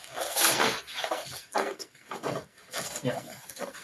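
Large sheets of glossy paper rustling and crackling in several irregular bursts as they are lifted and shaken out.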